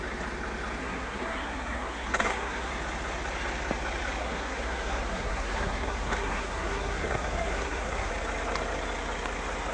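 Tractor engine idling steadily, with a brief louder noise about two and a half seconds in.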